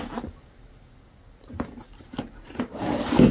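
Plastic disc golf discs handled in a bag: brief rubbing and rustling, a pause, then light clicks and scuffs building to one sharp knock near the end.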